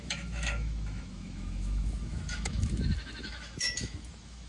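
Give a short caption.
Farm animals calling a few times over a steady low rumble.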